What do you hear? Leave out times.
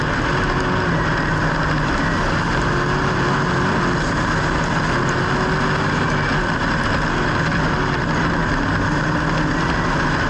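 A vehicle's motor running steadily and continuously, with a dense, even noise and faint wavering tones.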